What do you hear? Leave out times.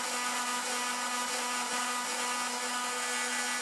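CNC router spindle running steadily with a constant whine while a small engraving bit carves lettering into a fibreboard (MDF) disc.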